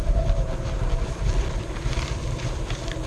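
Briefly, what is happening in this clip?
Onewheel electric board riding over grass: the hub motor whines, its pitch rising and falling with speed, under heavy wind rumble on a microphone mounted on the board.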